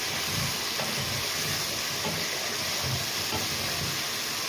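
Chicken pieces sizzling in hot oil in a metal karahi: a steady frying hiss, with a wooden spatula scraping and stirring them a few times.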